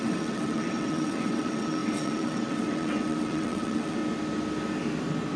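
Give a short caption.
Scania N113CRB city bus heard from inside the passenger cabin while driving.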